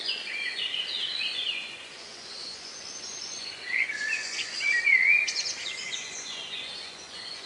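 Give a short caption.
Evening bird chorus at dusk: several songbirds singing at once in overlapping, fast, high-pitched phrases.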